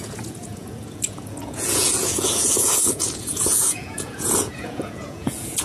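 Close-up eating sounds: a person slurping strips of fermented bamboo shoot into the mouth with a long wet slurp about one and a half seconds in, then chewing with sharp wet clicks and smacks.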